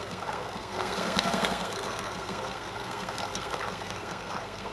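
A 1957 PFAFF 230 sewing machine running and stitching through fabric: a steady, rapid clatter of needle and mechanism, getting louder about a second in.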